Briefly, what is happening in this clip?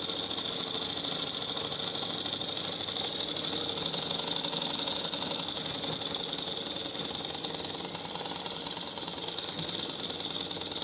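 Mini hot-air Stirling engine running on its own, a steady light mechanical clatter from its piston, crank and flywheel.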